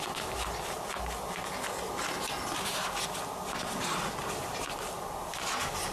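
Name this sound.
handling noise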